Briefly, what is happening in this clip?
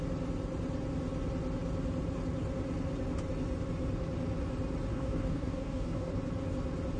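Combine harvester running steadily at working speed, heard from inside its cab while its unloading auger empties grain into a truck: a constant machine drone with a steady hum.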